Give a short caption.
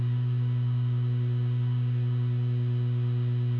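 RC airplane's motor and propeller running at full power, heard from on board.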